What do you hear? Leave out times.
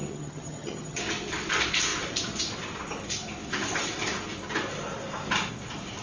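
A man breathing hard through his mouth in uneven hissing puffs, blowing air out and sucking it in, as he reacts to the burn of an extremely hot chili chip.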